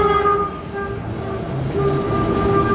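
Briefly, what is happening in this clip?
1948 St. Louis-built PCC streetcar's steel wheels squealing on a curve.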